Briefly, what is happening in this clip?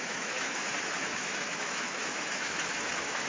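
Small hail falling steadily: an even hiss of many hailstones striking the ground.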